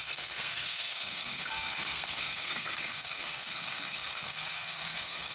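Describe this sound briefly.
Pieces of fish sizzling steadily as they fry in hot oil in an iron karahi.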